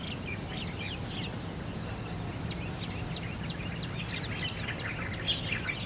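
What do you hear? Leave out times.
Morning birdsong: many small birds chirping and trilling at once in quick overlapping calls, over a steady low background hum.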